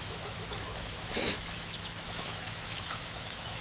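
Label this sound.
dog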